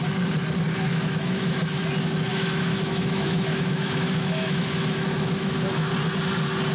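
Marine One, a Sikorsky VH-3D helicopter, running with its twin turboshaft engines turning. It gives a loud, even drone with a constant hum-like tone that does not rise or fall.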